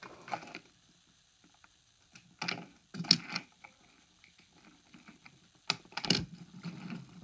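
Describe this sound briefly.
Plastic toy trains being handled: scattered knocks and clicks.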